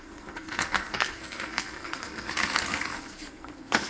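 Irregular rustling and crinkling of plastic packaging being handled, dotted with small clicks, then two sharp knocks close together about four seconds in.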